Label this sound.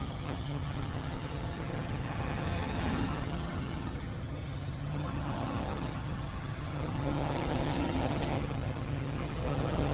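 truck engine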